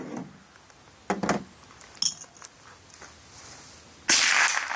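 A single rifle shot about four seconds in: a sharp crack with a short echoing tail. A few light clicks and knocks come before it, about one and two seconds in.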